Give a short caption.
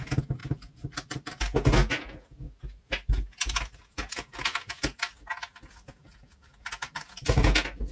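A screwdriver undoing the small screws on the plastic underside of a toy quadcopter: scattered clicks and light scrapes of metal on plastic.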